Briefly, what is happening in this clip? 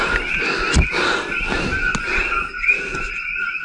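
Night chorus of coqui frogs, a dense steady chirping.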